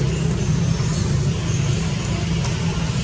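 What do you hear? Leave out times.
Steady low motor hum with a high, even buzz above it.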